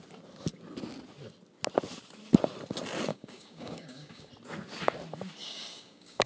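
A boxer dog chewing pieces of apple: irregular sharp crunches, roughly one every second or so, with wet mouth and licking sounds between them.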